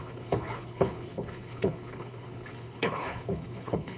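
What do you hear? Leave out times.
A utensil stirring and scraping in a pan of Alfredo sauce as Parmesan is stirred in to thicken it, with irregular clinks and scrapes against the pan. A steady low hum runs underneath.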